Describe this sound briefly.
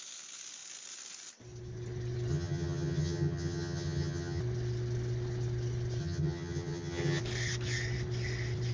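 Arc welding on steel.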